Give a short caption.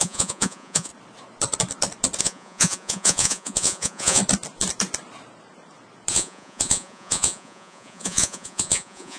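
Typing on a computer keyboard: quick runs of key clicks with a couple of short pauses, as a server name, username and password are typed.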